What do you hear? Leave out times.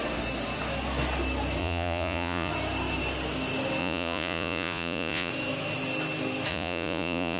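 Indistinct background chatter of a group of people over steady sustained tones.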